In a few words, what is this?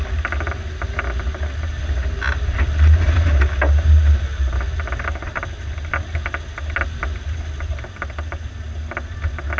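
off-road vehicle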